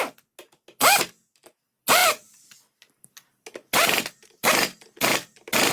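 Ratchet wrench tightening the 10 mm nuts on a motorcycle clutch plate in short strokes. There are seven bursts of ratchet clicking, three about a second apart, then four quicker ones.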